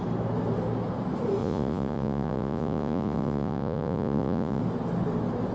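Trains moving through a covered station: a Virgin Trains Class 390 Pendolino electric train pulling away on the rails, heard as a steady rumble with a low hum.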